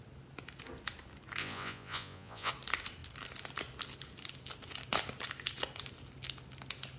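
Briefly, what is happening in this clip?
Scissors snip the tip off a plastic piping bag, giving a few sharp, separate clicks.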